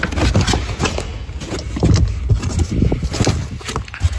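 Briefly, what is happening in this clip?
A car floor mat being handled and fitted into the footwell by hand: irregular knocks, thumps and scuffs as the mat is shifted and pressed into place.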